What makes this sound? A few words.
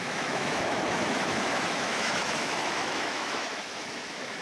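sea waves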